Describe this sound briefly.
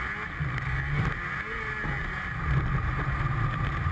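Snowmobile engine running under way across snow, its revs rising and easing off again and again.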